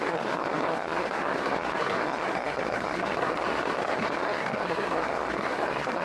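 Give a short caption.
Steady rain falling on a flooded field, an even hiss that holds without a break.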